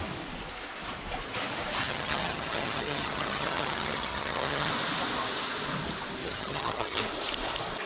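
Wind buffeting the microphone over choppy sea: a steady loud rushing with low, gusty rumbling.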